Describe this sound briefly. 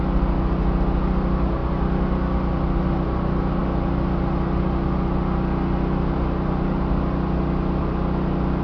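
A steady, unchanging low hum with an even layer of hiss over it, like a motor or machine running nearby.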